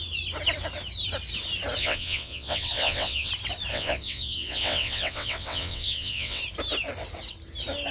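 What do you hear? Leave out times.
A flock of backyard chickens clucking.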